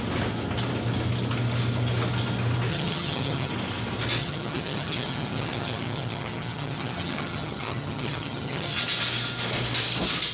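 Chamberlain WD832KEVG garage door opener running as it lowers the sectional door: a steady motor hum with a mechanical clatter, stopping about ten seconds in as the door comes to rest.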